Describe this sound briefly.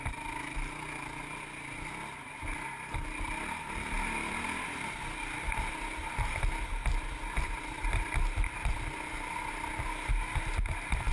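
Honda CRF450X dirt bike's single-cylinder four-stroke engine running as the bike is ridden, with wind buffeting the microphone in low thumps.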